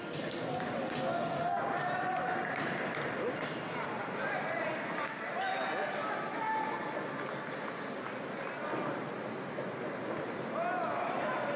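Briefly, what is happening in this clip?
Crowd chatter and scattered shouts from spectators in a gymnasium.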